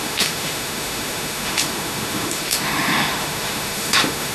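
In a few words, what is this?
plastic parts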